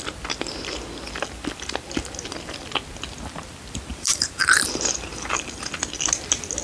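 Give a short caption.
Close-miked eating sounds.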